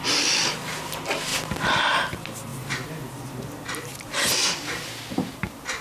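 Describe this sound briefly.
A woman's heavy breathing.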